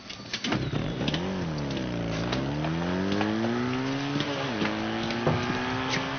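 A vehicle engine revving: its pitch climbs, falls, climbs slowly again, drops suddenly about four and a half seconds in, then holds steady. Scattered sharp clicks sit over it.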